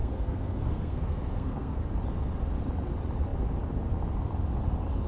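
Car driving along a cobbled street, heard from a microphone on its roof: a steady low rumble of tyre, road and wind noise.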